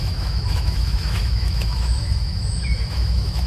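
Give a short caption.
Insects droning in one steady high-pitched tone over a low rumble, with a few faint short chirps.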